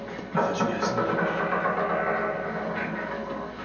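Horror-film soundtrack playing on the television: a sudden onset about half a second in, then a sustained ringing tone with many steady overtones that slowly fades.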